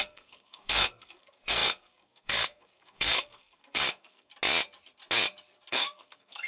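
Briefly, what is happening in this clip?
Socket ratchet wrench being worked, with a clatter of ratcheting clicks.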